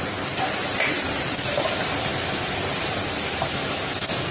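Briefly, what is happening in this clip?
Wooden spatula stirring raw chicken pieces in liquid in an aluminium karahi: irregular scrapes and knocks of wood against the metal pan, over a steady high hiss that slowly fades.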